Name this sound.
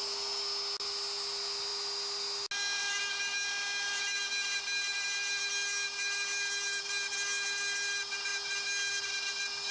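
CNC router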